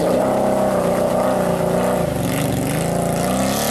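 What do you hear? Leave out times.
Lifted ATV's engine revving up and down as it churns through a deep mud hole, the pitch rising and falling with the throttle.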